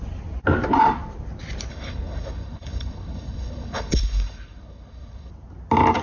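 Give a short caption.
Scissors cutting through an orchid's flower stem.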